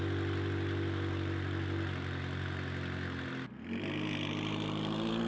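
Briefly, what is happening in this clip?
McLaren 570GT's twin-turbo V8 through Fabspeed sport catalytic converters and a Supersport X-pipe exhaust.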